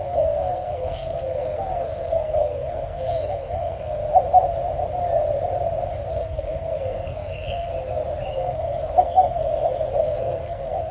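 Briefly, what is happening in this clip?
Riverbank insects and birds.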